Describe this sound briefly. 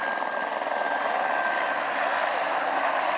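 RAF Squirrel HT1 helicopter, a single-turbine Eurocopter AS350, flying a display pass, with its steady rotor and turbine noise.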